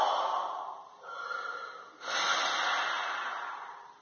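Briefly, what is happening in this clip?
A man blowing hard through his mouth as if inflating an imaginary balloon.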